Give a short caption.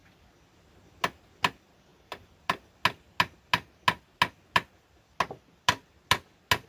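Hammer striking a wooden frame.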